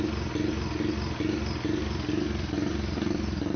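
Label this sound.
motorcycle engine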